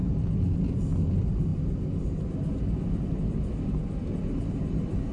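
Vehicle driving on a road, heard from on board: a steady low rumble of engine and road noise. It changes abruptly near the end.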